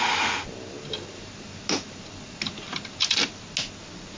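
Heat gun blowing a steady hiss that cuts off abruptly under a second in. Then a few sharp clicks and taps of the wires and metal socket being handled: one about two seconds in, a quick cluster just after three seconds, and one more shortly after.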